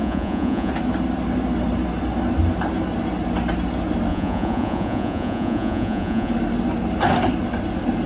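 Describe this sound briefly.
Diesel engines of backhoe loaders running steadily under load while digging and loading dirt.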